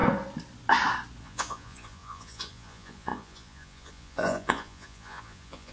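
Close-miked eating sounds: a few short, wet mouth noises of chewing and swallowing, the loudest right at the start. Small clicks and tearing come from fingers picking apart roast chicken.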